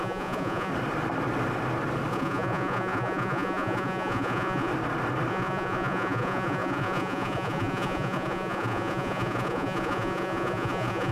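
Steady road and engine noise of a car driving, even and unbroken.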